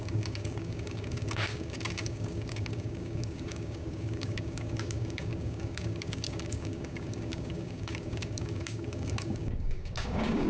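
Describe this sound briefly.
Wood fire crackling in a tent wood stove: irregular sharp pops and snaps over a steady low hum.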